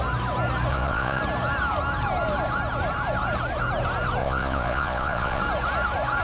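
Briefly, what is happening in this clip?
Several police car sirens wailing at once, their rising and falling tones overlapping without a break, over a low steady drone.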